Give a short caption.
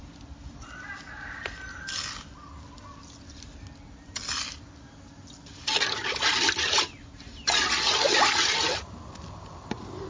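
A rooster crowing, with spoon stirring in a large metal pot of liquid.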